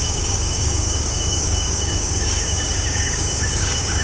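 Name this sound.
motorcycle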